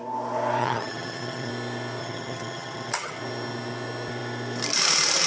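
Industrial sewing machine motor humming steadily, rising in pitch over the first second, with a single click about three seconds in. Near the end the belt-driven bobbin winder spins up, adding a louder, even whirring hiss as thread winds onto the bobbin.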